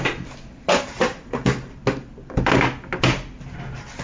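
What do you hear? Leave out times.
A metal trading-card tin being opened and handled: irregular sharp clicks and knocks.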